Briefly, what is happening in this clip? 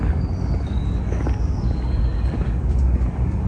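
Outdoor ambience: a steady low rumble of wind on the microphone, with faint footsteps of someone walking on pavement.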